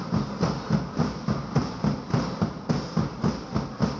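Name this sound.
drums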